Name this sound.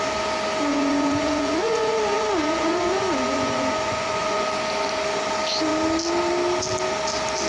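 machine hum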